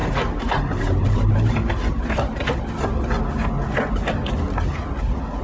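Deck of tarot cards being shuffled and handled by hand: soft, irregular card clicks and rubbing.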